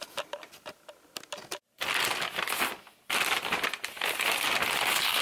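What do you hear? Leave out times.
Brown paper takeout bag crinkling and rustling loudly as hands open it and rummage inside.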